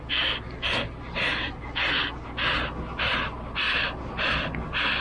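Husky panting right up against the microphone: quick, even breaths, a little under two a second.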